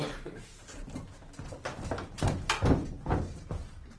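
A run of irregular knocks and clatters, eight or nine in all, as a tall metal ladder is lifted and carried away across a stage; the loudest knocks come about halfway through.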